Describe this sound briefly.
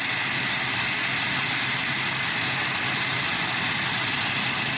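ATR 72-600's Pratt & Whitney PW127-series turboprop engines running on the ground during an automatic takeoff power control system (ATPCS) test: a loud, steady turbine whine over a propeller drone.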